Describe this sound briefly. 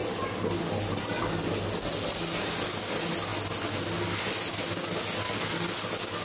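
Dosa batter sizzling on a hot griddle.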